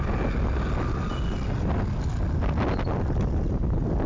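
Loud, steady wind rumble on the microphone of a phone filming from a moving two-wheeler, mixed with road and engine noise.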